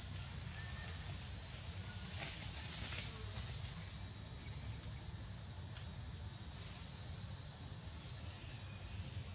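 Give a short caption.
Steady high-pitched insect chorus over a low rumble, with a few faint short chirps now and then.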